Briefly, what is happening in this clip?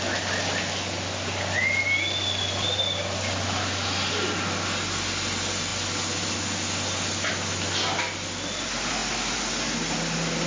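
Water hissing and splashing out of a milking cluster's teat cups during a backflush rinse, over a steady machinery hum.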